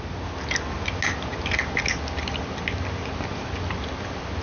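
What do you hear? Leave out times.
A cat crunching dry kibble.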